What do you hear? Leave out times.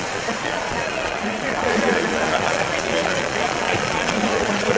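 Crowd of spectators shouting and cheering, mixed with water splashing from swimmers racing freestyle.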